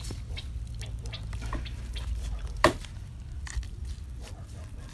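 Soft wet squishing and small clicks of a chili-marinated scad being pushed by a gloved hand into a green bamboo tube, with one sharper knock about three seconds in, over a steady low hum.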